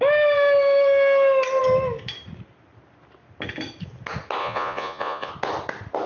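A woman's long held vocal note of delight, steady in pitch and falling off at the end, lasting about two seconds. After a short pause, rapid hand clapping follows at about five claps a second.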